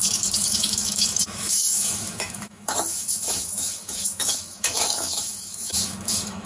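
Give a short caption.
A perforated metal skimmer ladle scraping and tossing vermicelli in a metal kadai while it roasts: repeated scrapes, clinks and rustling of the strands.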